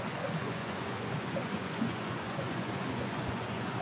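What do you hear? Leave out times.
Shallow mountain stream running over rocks, with water spilling over a small weir upstream: a steady, even wash of flowing water.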